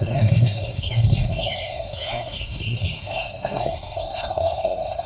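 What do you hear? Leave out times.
Rural outdoor ambience.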